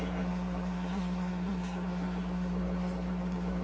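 Steady electrical mains hum with a stack of overtones on the broadcast audio, unchanging in pitch and level.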